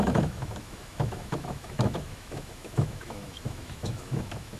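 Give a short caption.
Knocks and bumps from a small boat as a person shifts about and leans over its side.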